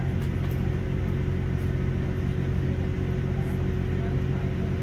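Steady drone of a Class 166 diesel multiple unit heard from inside the carriage: a constant low engine hum with a steady higher tone over it, not rising or falling.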